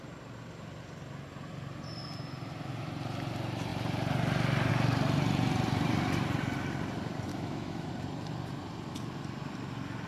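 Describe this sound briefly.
A motor vehicle driving past on the road.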